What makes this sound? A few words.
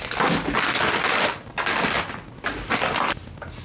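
packing material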